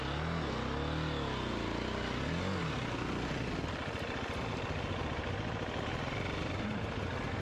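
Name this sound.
dirt bike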